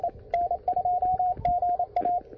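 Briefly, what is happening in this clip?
Morse code (CW) signal heard through a CFT1 transceiver's speaker: a single steady tone keyed in dits and dahs, each element starting with a faint click.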